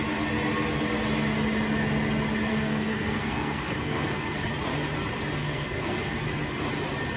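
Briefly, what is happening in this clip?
Woodmaster two-spindle CNC wood lathe with automatic feeder running.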